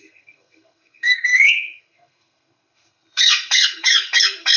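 Indian ringneck parakeet calling: one rising call, then about two seconds later a run of six harsh squawks, about three a second, each dropping in pitch.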